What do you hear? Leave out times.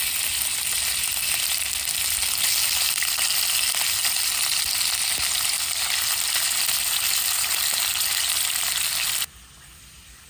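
Sliced raw meat sizzling as it is dropped piece by piece into hot oil in a wok.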